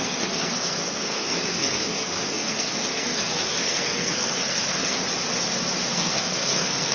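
A steady, even hiss with no distinct sounds standing out.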